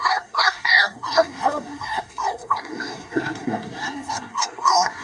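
Mixed-breed puppies whining and whimpering, a quick run of short high cries that each fall in pitch, about three or four a second.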